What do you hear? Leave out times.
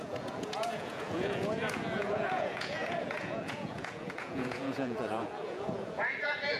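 Background chatter of several people talking at once in a seated crowd.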